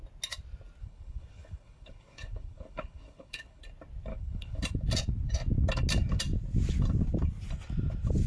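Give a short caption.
Irregular light clicks, clinks and knocks of metal parts being handled.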